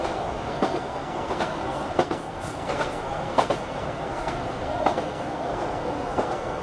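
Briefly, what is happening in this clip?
Diesel passenger train heard from inside the carriage, running steadily with a constant rumble and frequent clicks of the wheels over rail joints.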